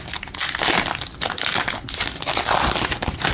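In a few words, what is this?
card pack wrapper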